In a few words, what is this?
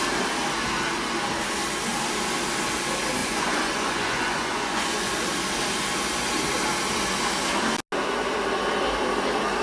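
hair dryer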